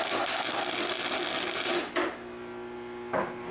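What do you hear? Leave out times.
A handheld power tool runs in two bursts.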